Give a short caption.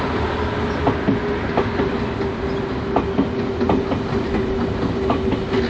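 Electric commuter train running past, its wheels clicking over rail joints.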